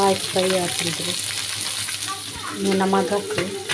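Oil sizzling steadily as masala-coated fish fries, with a few light clicks of utensils. A voice speaks briefly twice in the background, near the start and about three seconds in.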